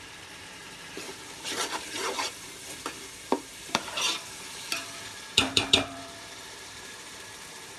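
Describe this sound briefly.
Onion-tomato masala with curd frying in oil in a metal pot, sizzling steadily while a steel ladle stirs it, with scattered clicks and scrapes of the ladle against the pot.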